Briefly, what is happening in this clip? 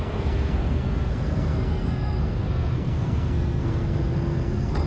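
Lime electric rental scooter being ridden: a continuous rumble of wind and wheels on the road.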